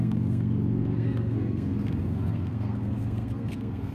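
Motor vehicle engine running close by: a steady low hum that is loudest about a second in and eases slightly toward the end.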